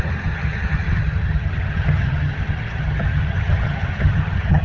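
Small boat under way on open sea: steady rush of water along the hull with wind buffeting the microphone, and a few louder low thumps near the end.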